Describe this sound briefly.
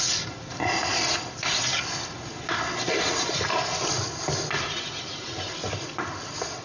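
Chalk drawing lines on a blackboard: faint scratchy strokes, broken by several sharp taps as the chalk strikes the board.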